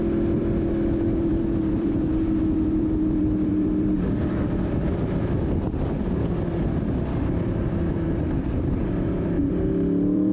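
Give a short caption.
Yamaha YZF R1 sport bike's inline-four engine running at steady riding speed under constant wind and road noise.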